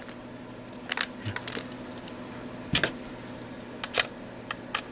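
Handling of a plastic multimeter case: scattered light clicks and taps as the case halves are fitted together and a screwdriver goes into the screw holes, the loudest click about three seconds in, over a faint steady low hum.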